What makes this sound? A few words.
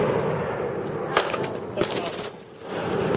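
machine gun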